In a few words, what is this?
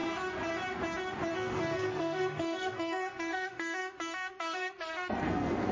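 siren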